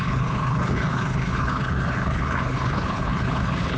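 Small outboard motor running steadily at low throttle after being started.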